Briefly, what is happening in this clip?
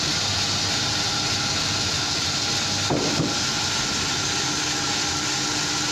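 A log band sawmill running loud and steady, its blade and dust extractor making a continuous rushing whine.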